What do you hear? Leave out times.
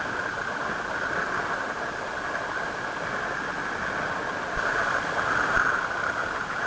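Rigid inflatable boat under way: engine running, with wind and water rushing past, stepping louder in five short stretches.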